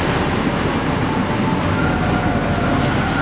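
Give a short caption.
Rough open sea and strong wind heard from a sailing yacht's cockpit: waves rushing and breaking against and past the hull, with wind on the microphone, as one steady, dense rush.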